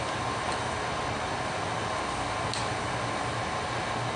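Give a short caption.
Steady low hum and rushing noise of a wall-mounted air conditioner.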